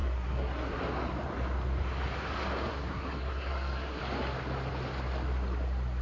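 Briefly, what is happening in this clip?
A small boat's outboard motor running steadily under way, a low hum under the rush of water along the hull and wind on the microphone.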